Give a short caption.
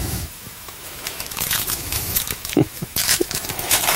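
Foil wrapper of a Topps Gold Label baseball card pack being torn open and crinkled by hand: faint, irregular crackling rustles.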